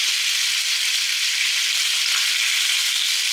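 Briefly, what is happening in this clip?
Countertop blender motor puréeing chopped tomatoes.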